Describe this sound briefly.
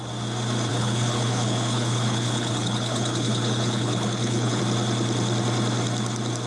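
12-inch Atlas lathe running under power, its motor and drive giving a steady hum while a boring bar cuts the bore of a part spinning in the chuck.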